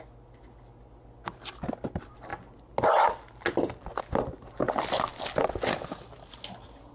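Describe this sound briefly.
Hands handling and opening a cardboard trading-card box: irregular taps, scrapes and rustles.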